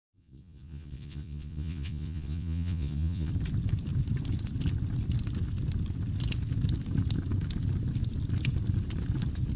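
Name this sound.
noise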